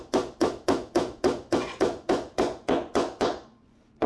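Claw hammer driving a glued wooden dowel into a sofa frame's wooden brace: quick, even blows of metal on wood, about four a second. The blows stop about three and a half seconds in, and one last single blow comes near the end.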